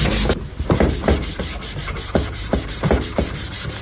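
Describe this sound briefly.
A Smith-Corona typewriter cover panel being rubbed and scrubbed clean by gloved hands with a wet cloth: spells of quick back-and-forth rubbing strokes.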